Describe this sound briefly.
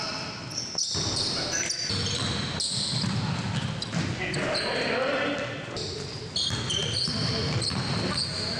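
Basketball game sound in a large, echoing gym.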